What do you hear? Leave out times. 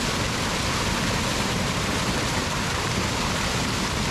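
Hot-spring waterfall pouring down a rock face close by: a loud, steady rush of falling water.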